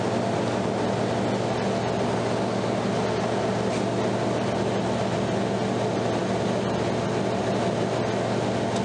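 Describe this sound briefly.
Soft-serve ice cream machine running while soft serve is drawn from the dispensing handle into a cone: a steady, even mechanical hum with a low drone.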